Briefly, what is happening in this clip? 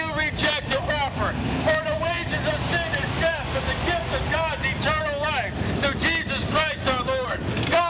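A man's loud, unintelligible shouted preaching over street traffic, with motorcycles and cars passing.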